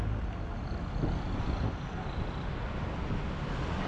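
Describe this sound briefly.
City street traffic: a steady wash of engines and road noise.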